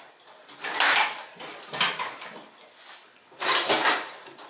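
Clattering and knocking of tools or small hardware being handled and set down, in about four separate bursts roughly a second apart.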